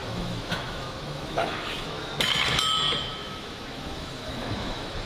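Weight plates on a loaded T-bar row barbell clanking: softer knocks, then one loud metallic clank about two seconds in that rings briefly, over a steady low hum.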